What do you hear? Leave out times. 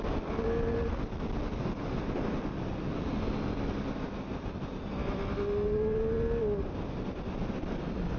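2020 Triumph Street Triple 765 RS's 765 cc three-cylinder engine and exhaust under way, its pitch climbing several times and dropping suddenly as the revs rise and fall, over a steady rush of wind noise.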